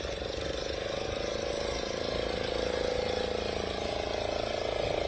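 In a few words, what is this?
boat engine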